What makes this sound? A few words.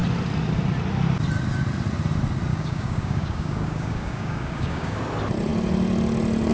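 motorcycle traffic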